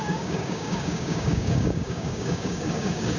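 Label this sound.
steam locomotive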